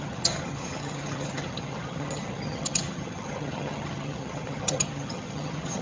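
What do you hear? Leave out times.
Scattered clicks of a computer mouse and keyboard, a few at a time, some in quick pairs, over a steady low background hum.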